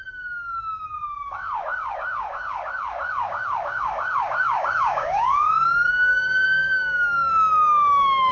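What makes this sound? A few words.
siren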